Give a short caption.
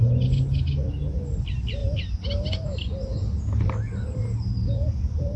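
Birdsong.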